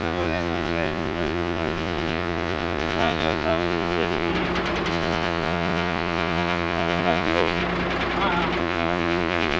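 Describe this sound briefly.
Truck engine running to drive the hydraulics of its loader crane during unloading.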